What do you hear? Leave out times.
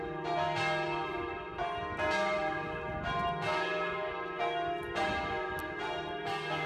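The three bronze church bells of a belfry (E-flat, F and G; 1250, 900 and 650 kg; cast by the Jules Robert foundry of Nancy) ringing together in a continuous peal.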